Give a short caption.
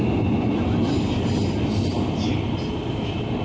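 Siemens-Adtranz Type A1 metro train's GTO-VVVF traction inverter and motors whining over the rumble of wheels on rail, heard from inside the car. The whine falls steadily in pitch as the train brakes into a station.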